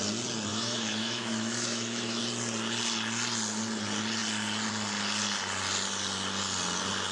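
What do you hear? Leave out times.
Ford pulling tractor's diesel engine running flat out under load as it drags a weight-transfer sled.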